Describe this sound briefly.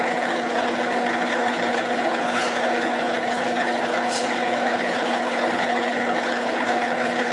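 Smithy Granite G1324 mill/lathe combination machine with its lathe spindle and empty chuck turning unloaded, giving a steady motor and gear-train hum and whine.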